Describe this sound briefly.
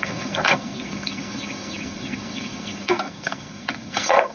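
Irregular clinks and knocks of camp-kitchen gear being handled on a tailgate-mounted table.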